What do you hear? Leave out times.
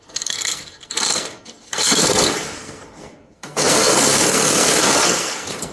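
Power saw cutting through the copper refrigerant line set at the compressor.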